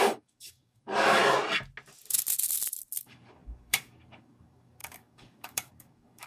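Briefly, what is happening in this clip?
Small neodymium magnetic balls being handled by hand.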